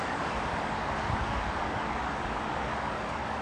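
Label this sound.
road traffic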